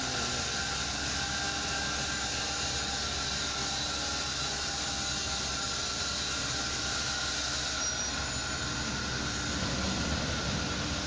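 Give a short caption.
Vertical log band saw running steadily as it cuts a large pine log on its carriage: a continuous loud mechanical whine and rasp.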